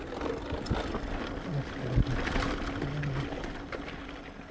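Mountain bike ridden over a dirt trail: tyre and drivetrain noise with many small rattles and clicks, and one sharp knock about one and a half seconds in.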